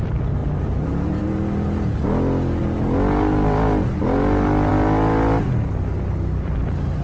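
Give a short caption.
Arctic Cat Wildcat X side-by-side's 951 cc V-twin engine running hard under racing load, heard up close from on board. The revs climb and fall back over and over, with several sharp drops as the throttle is lifted or a shift is made.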